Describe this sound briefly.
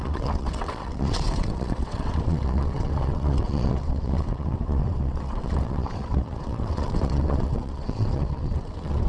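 Wind buffeting the microphone as a mountain bike rides fast down a dirt singletrack, with a steady low rumble and scattered knocks and rattles from the bike over the rough trail.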